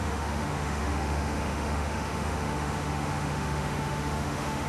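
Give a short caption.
Steady low drone of diesel train locomotives running at a standstill, with a constant engine hum and an even rushing noise over it.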